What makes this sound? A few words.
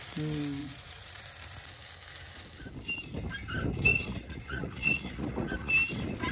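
water pump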